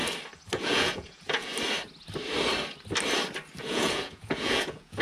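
Rear brake pads dragging on the disc of a 1986 Yamaha Moto 4 YFM200DX's single-piston cable-pull brake as the rear wheel is turned by hand: about six scraping rubs, roughly one a second. The light rub is the slight neutral drag he has set on the freshly rebuilt brake.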